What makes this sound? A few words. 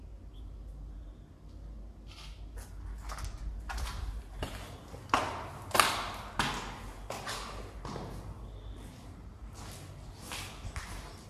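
footsteps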